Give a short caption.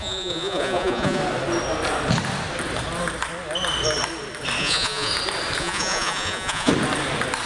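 Table tennis balls pinging off paddles and tabletops in rallies, short sharp hits coming irregularly throughout.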